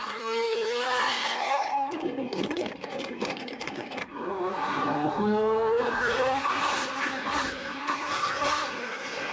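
A McLaren supercar's exhaust revving up, then crackling and popping as the throttle is lifted. Then a Ferrari 458's naturally aspirated V8 accelerates hard through the gears, its note rising and stepping down at each upshift, heard from inside the cabin in a tunnel.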